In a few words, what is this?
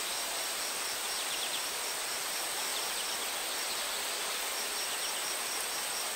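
cricket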